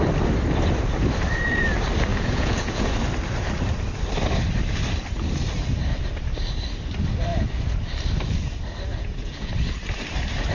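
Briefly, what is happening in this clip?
Wind rushing over the rider-carried action camera's microphone as a downhill mountain bike runs at speed down a dirt track, mixed with tyre and bike noise over the rough ground.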